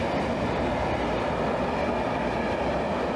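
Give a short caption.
Electric-hauled intermodal freight train passing close by: a long rake of pocket wagons carrying semi-trailers, wheels rolling on the rails with a loud, steady noise.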